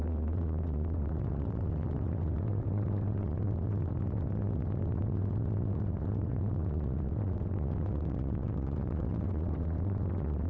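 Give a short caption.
Motorcycle engine running steadily while riding at road speed, with wind rushing past; the engine note shifts a little a few times as the speed changes.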